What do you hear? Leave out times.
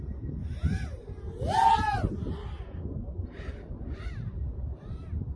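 Small FPV quadcopter's brushless motors (HGLRC Aeolus 1603 2800KV) whining, the pitch swooping up and down as the throttle changes.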